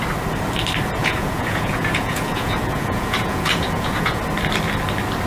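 Small ticks and crackles of hands working a foil drink-mix pouch and breaking its hardened, gum-like lemonade powder into a metal canteen cup, with a sharper click near the start and another about three and a half seconds in.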